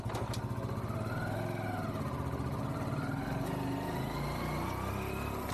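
Motorcycle engine running as the bike pulls away and rides off, its pitch rising and falling a couple of times as it revs.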